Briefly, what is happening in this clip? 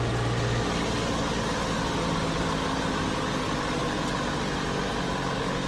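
Eicher 380 tractor's diesel engine running steadily while the tractor drives along, heard close from the driver's seat.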